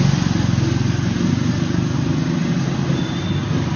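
A steady low mechanical hum, like a motor or engine running, with an even background noise over it.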